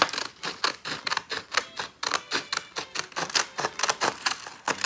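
Scissors snipping around a curve in a sheet of printer paper: a steady run of short cuts, about three or four a second.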